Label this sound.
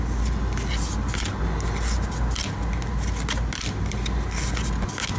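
trading cards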